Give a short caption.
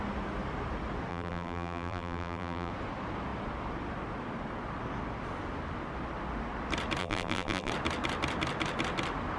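Steady outdoor noise at an elevated railway station platform, heavy at the bottom like wind on the microphone.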